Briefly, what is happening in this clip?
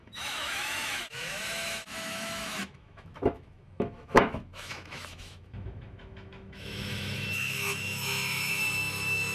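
Table saw running with its blade cutting through a laminated particleboard panel.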